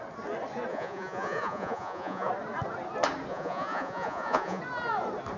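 Overlapping indistinct voices of spectators and players chattering and calling out across the soccer field. Two sharp knocks cut through, about halfway and about four and a half seconds in.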